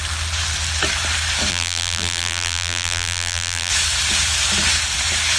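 Chicken pieces with capsicum and tomato sizzling steadily in oil in a metal kadai while a wooden spatula stirs them, knocking and scraping against the pan about five times.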